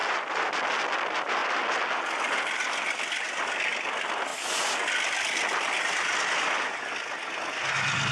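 Class 34 GE diesel locomotive under power as the train accelerates, its engine noise mixed with heavy wind rush on a microphone held out of the window. A brief high hiss about four and a half seconds in, and a deeper low drone for about a second near the end.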